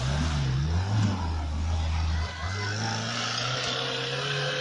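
Small tractor engine revving hard under load as the tractor pulls out of a mud pit and climbs a dirt slope. The revs swing up and down for about a second, hold steady, dip briefly about halfway through, then run on at a slightly higher, steady pitch.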